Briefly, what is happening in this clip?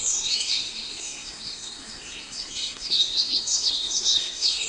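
Many birds chirping at once.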